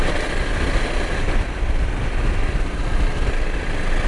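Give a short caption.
Honda CRF300L Rally's single-cylinder engine running steadily on the move, under a constant low rush of wind over the microphone.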